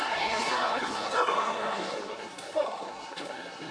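Spectators and corner people shouting encouragement and instructions to boxers during a bout, several loud voices calling out over one another, with another shout near the end.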